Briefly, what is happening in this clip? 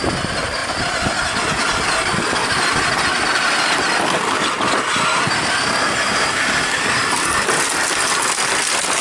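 Kids' battery-powered ride-on toy ATV driving: its electric motor and gearbox whine steadily under the rattle and rumble of hard plastic wheels rolling over ground.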